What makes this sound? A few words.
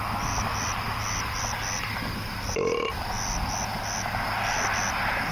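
insects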